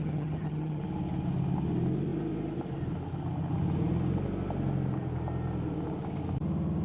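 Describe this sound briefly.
Subaru WRX's turbocharged flat-four engine running as the car moves slowly at low revs.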